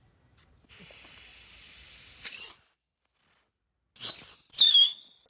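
Small firework rockets launching one after another from a toy launcher rack. Each starts with a hiss and leaves with a short, loud whistle that drops in pitch. There are three launches, about two, four and four and a half seconds in, with more hissing near the end.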